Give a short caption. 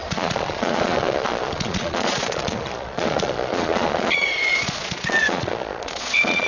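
Ground fireworks crackling and popping in rapid succession.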